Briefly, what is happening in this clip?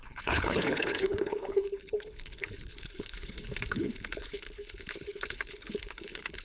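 Underwater sound picked up by a diver's camera.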